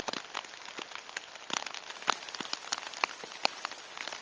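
Raindrops tapping irregularly on a tarp stretched overhead, heard from underneath it, many small sharp hits over a faint steady hiss.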